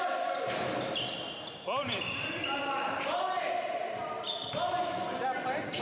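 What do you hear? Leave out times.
Basketball bouncing on a hardwood gym floor, with players' voices ringing in the large hall.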